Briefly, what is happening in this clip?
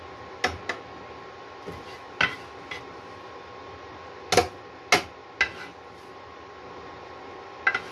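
Spatula knocking and scraping against a small square nonstick frying pan while scrambled egg is stirred and scooped: about ten separate sharp clacks at uneven intervals.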